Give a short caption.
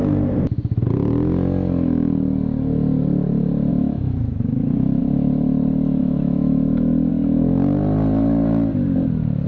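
Vespa scooter engine running through a Prospeed aftermarket exhaust while riding.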